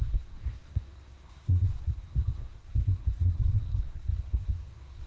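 Irregular runs of low, dull thuds from typing on a computer keyboard, with a lull of about a second between the runs.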